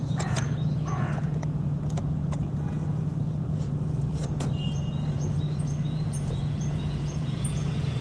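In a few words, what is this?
RC truck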